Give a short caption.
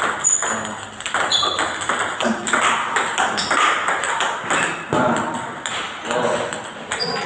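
Table tennis practice: the ball is struck back and forth with rubber paddles and bounces on the table, a quick run of sharp clicks throughout.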